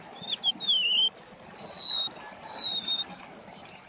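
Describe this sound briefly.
A steady background hiss.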